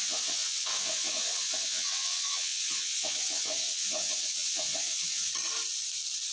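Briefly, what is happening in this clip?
Chopped onion, capsicum and carrot sizzling in hot oil in a metal kadhai while a perforated metal spatula stirs them, scraping and knocking against the pan.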